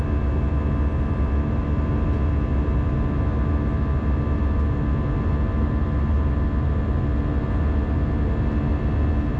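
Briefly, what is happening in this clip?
Steady cabin noise inside an Airbus A319 airliner in flight: a constant deep rumble of jet engines and airflow, with several steady hums held throughout.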